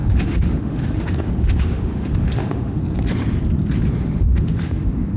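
Footsteps on sand, soft and irregular, over a low steady rumble.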